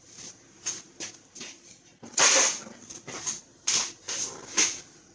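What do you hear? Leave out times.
Handling and movement noises: a string of short scuffs and paper rustles.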